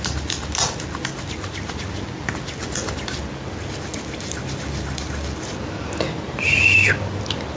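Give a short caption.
Hands rubbing a sticky styling cream into hair close to the microphone.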